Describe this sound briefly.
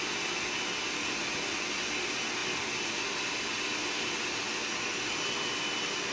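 Countertop blender motor running steadily, puréeing a thin green sauce of herbs, hot pepper, oil and water.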